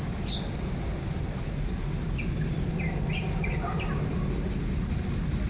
Xizhi, New Taipei City - Nature sounds
Xizhi District, New Taipei City, Taiwan